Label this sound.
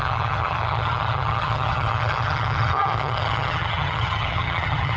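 diesel locomotive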